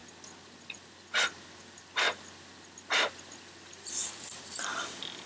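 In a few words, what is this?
breathing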